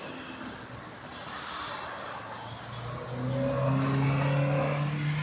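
Diesel tractor-trailer engine pulling past: a steady drone swells up about three seconds in, climbs slightly in pitch, and fades near the end, over the hum of passing traffic.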